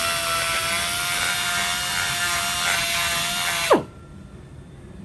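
Die grinder with a carbide burr running at high speed while porting the aluminum cylinder head of a 6.7 Powerstroke near a valve seat. It runs steady with a high whine for about four seconds, then is let off, winds down in pitch and stops.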